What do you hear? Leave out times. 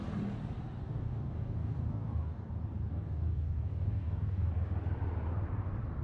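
Wind and road rumble on an action camera riding with a bicycle climbing a paved street, with a low steady hum that comes and goes. The rushing swells several times along the way.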